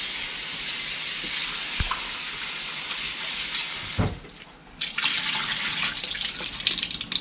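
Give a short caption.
Kitchen tap running into a stainless steel bowl of fish pieces in the sink, rinsing them.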